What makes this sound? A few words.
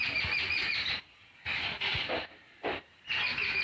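bird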